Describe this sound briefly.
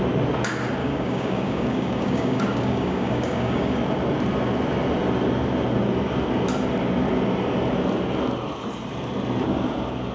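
Handheld gas blowtorch burning with a steady hiss while its flame heats a cracked glass jar, which gives a few sharp cracks and clinks as the glass breaks under the heat.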